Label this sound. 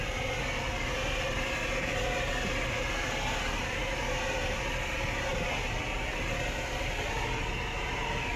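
fire hose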